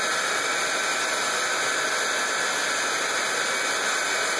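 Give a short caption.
Steady rushing hiss from the goldfish holding pond's water and aeration.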